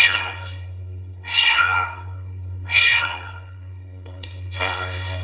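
Ginger-and-white kitten meowing three times, each call falling away at its end, while it is washed in a basin of water. Near the end comes a burst of water splashing as it is lifted out of the basin.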